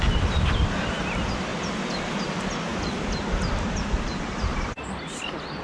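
Small birds chirping and singing over a low outdoor rumble, which drops away after a brief break about five seconds in.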